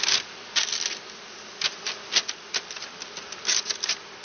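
Newspaper crackling in a series of short, irregular rustles as it is pressed and worked over the top of a beehive with a gloved hand and hive tool. Under it runs the faint, steady hum of honeybees.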